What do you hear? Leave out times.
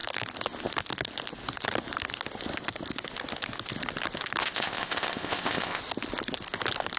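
Ice storm: sleet and freezing rain pelting ice-crusted snow and branches, a dense, steady crackling of countless small ticks with no rhythm.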